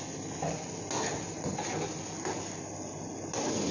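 Long metal spoon stirring chicken in a karahi, knocking against the pan about five times over a steady sizzle of frying.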